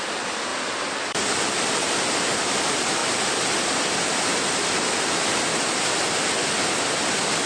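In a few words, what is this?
waterfall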